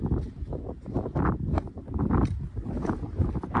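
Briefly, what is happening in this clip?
Scattered knocks, scrapes and rustles of hikers with trekking poles and backpacks scrambling up a rock cleft, with a few brief bits of voice.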